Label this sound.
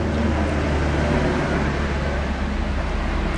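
vehicle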